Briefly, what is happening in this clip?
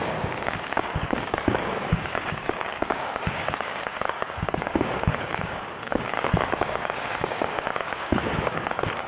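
Aerial fireworks firing and bursting in quick succession.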